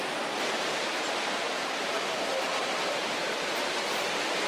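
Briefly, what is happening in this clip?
A steady rushing noise, like flowing water, that holds an even level throughout.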